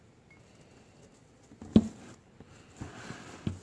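A live mouse being put into a snake's tub on coconut-husk bedding: faint rustling, one sharp knock about halfway through, then a couple of lighter knocks.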